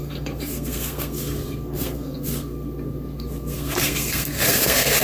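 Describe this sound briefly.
Close-miked eating of a McDonald's Big Mac: a few faint clicks.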